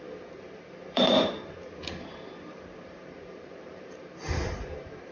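A metal spoon clinks sharply against a glass jar of popcorn kernels about a second in, with a brief ring. Later a spoon scrapes and rustles inside a paper pouch of mushroom spawn, with a few light taps near the end.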